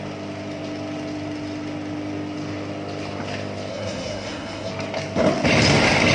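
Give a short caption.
Juki industrial sewing machine stitching a seam in trouser fabric, in two runs.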